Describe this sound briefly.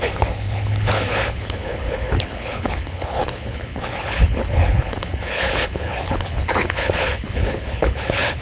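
Footsteps of a person walking on concrete sidewalk and driveway, an irregular run of light steps.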